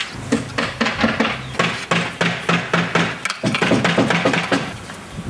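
A hammer striking repeatedly in quick succession, several blows a second, as roof slates are nailed on; the blows break off for a moment about three and a half seconds in.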